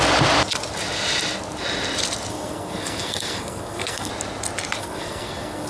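A brief rustle and low thump as a roe deer carcass is lifted and turned on the table. This is followed by quiet knife work along the backbone, with a few faint clicks.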